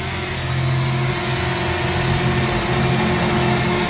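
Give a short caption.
DJI Mini 2 drone flying on its stock propellers, its four small motors and props giving a steady high hum.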